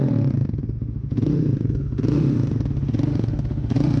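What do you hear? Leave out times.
Hanway (Scomoto) Scrambler 250's single-cylinder, air-cooled four-stroke engine running through its chrome exhaust and being revved by hand at the throttle.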